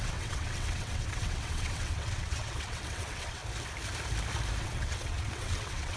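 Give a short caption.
Boat underway: a steady low rumble with water washing past the hull and wind buffeting the microphone.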